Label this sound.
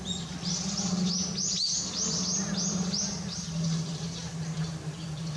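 bird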